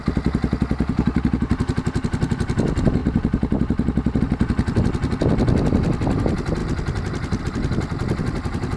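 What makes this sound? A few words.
motorcycle exhaust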